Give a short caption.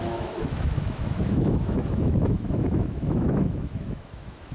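Steller sea lion calls.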